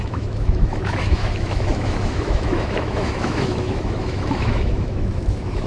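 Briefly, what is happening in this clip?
Wind buffeting the microphone and sea water washing around a small outrigger fishing boat, over a low steady hum.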